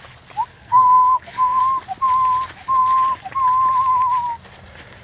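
A person whistling a string of about six short, steady notes at one pitch, the last one longer with a slight waver.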